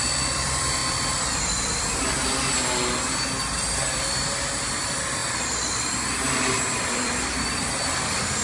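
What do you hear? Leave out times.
Align T-Rex 250 DFC electric RC helicopter in flight: a steady high whine from its electric motor and spinning rotors.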